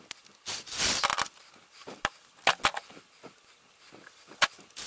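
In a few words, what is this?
cordless drill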